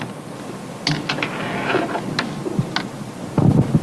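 Scattered light clicks and taps of handling noise, about seven spread unevenly over a few seconds, with no voice.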